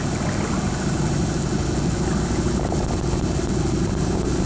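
A steady, low motor hum, engine-like at idle. From about three seconds in, a run of light, irregular clicks comes in, a few each second.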